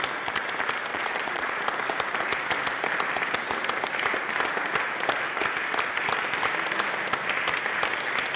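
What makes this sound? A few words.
applause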